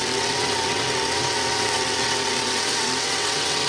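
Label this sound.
truck engine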